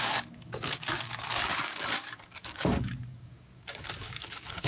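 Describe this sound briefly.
Clear plastic packaging bags and wrap crinkling and rustling in bursts as parts are pulled out and handled.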